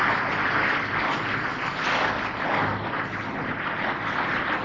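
Marker pen rubbing and scratching across a whiteboard in continuous strokes as words are written.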